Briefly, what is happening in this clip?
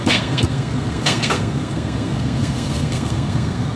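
A few sharp knife strokes on a cutting board early on, over the steady hum of a busy market.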